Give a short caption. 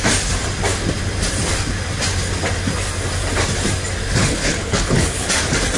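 Indian Railways passenger coaches rolling out of a station on parallel tracks: wheels clicking over rail joints and points over a steady low rumble.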